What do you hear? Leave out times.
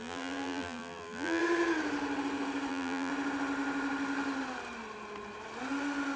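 Electric ducted-fan motors of a radio-control Su-35 jet model whining as it taxis. The pitch steps up and down with the throttle.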